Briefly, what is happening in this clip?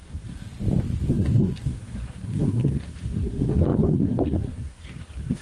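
Wind buffeting the microphone.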